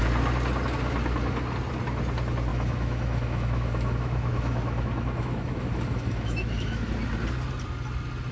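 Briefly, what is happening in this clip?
Small crawler bulldozer's diesel engine running steadily as the dozer pushes soil.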